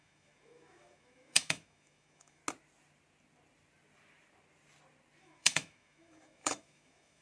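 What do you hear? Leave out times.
Homemade battery-powered spot welder firing as its copper electrodes weld a nickel strip onto a steel plate.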